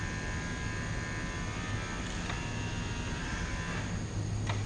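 BMW K1600's ABS hydraulic unit pump running with a steady electric whine as the scan tool cycles it to flush the ABS module. About three and a half seconds in, the whine cuts off as the pump is switched off, and a click follows as the valves close.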